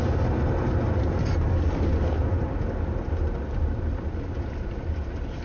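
Cabin noise of a 2005–2015 Toyota Hilux/SW4 driving over rough, corrugated asphalt: a steady low rumble from the tyres and suspension, heard from down in the footwell.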